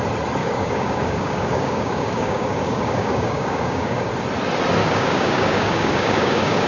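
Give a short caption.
Split Rock River rushing over rapids, a steady noise of running water.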